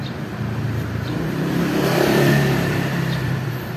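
A motor vehicle driving past: a low engine hum and road noise swell to a peak about two and a half seconds in, then fade.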